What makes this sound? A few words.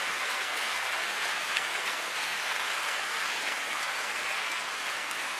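audience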